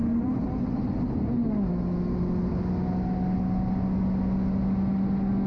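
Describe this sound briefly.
Renault Mégane RS R26's turbocharged 2.0-litre four-cylinder engine running hard at track pace, heard from inside the cabin with wind and tyre noise.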